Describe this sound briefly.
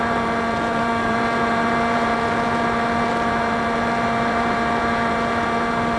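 Brushless electric motor and propeller of a Theory Type W flying wing, heard from its onboard camera: a steady whine whose pitch follows the throttle.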